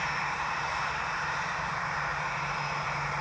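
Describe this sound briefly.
Jet engines of a Boeing 787-8 with Rolls-Royce Trent 1000 turbofans running steadily, a constant low hum and high whine over a broad rushing noise, with no spool-up.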